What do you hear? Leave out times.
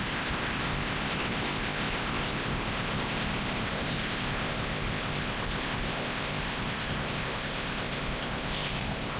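Shallow river flowing over stones: a steady, faint rush of water.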